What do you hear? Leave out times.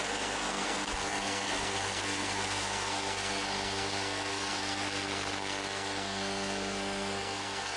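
Walk-behind rotary lawn mower converted to a 2.2 kW, 3000 rpm electric motor, buzzing steadily as it cuts grass.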